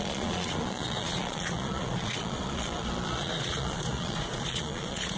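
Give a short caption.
Metal spoon worked round under an orange's peel, separating the rind from the fruit with faint crackling and many small scattered clicks.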